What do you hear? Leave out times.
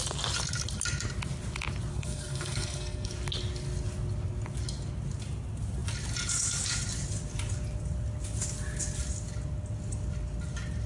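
Artificial Christmas tree branches rustling and ornaments clinking lightly as a kitten clambers about inside the tree: a scatter of sharp clicks and short rustles over a steady low hum.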